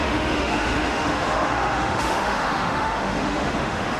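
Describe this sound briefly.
Blackpool 'Boat' open-top tram running steadily along the tramway, heard from its open deck: a continuous rumble of the moving tramcar mixed with wind on the microphone.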